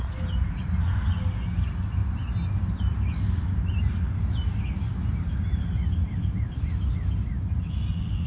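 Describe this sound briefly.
Several wild birds calling and singing: short chirps and quick trills that come and go, over a steady low hum.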